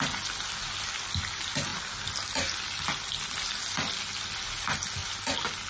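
Chopped onions and garlic sizzling in hot oil in a nonstick frying pan, with a handful of sharp clicks as the spoon knocks and scrapes against the pan while stirring.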